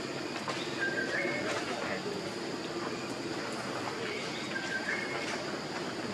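Forest ambience: a bird gives a short two-note call, the second note higher, twice, over a steady high insect drone.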